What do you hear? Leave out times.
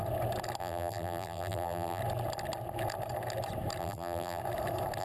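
Steady wind rush on an action camera's microphone while riding a bike down a dirt singletrack, with constant rattling and clicking from the trail chatter.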